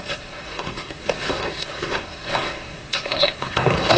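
Sewing machine stopped while two layers of fabric are turned and bent round a curve under the presser foot: soft rustling and scattered light clicks of handling. A few sharper clicks come about three seconds in, just before the machine sews again.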